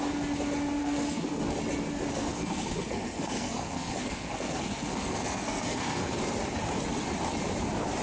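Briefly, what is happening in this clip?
LHB passenger coaches of an express train passing close by at speed without stopping, wheels clattering over the rail joints in a loud, dense rush.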